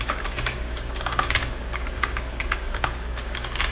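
Typing on a computer keyboard: quick, irregular keystrokes, over a steady low hum.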